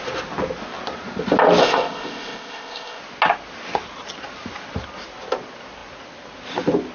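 Workshop handling sounds around a leather stamping press: a short rustling scrape about one and a half seconds in, the loudest sound, then a sharp click about three and a half seconds in as a brass stamping die is handled on the press's metal bed, followed by a few light ticks and a brief rub near the end.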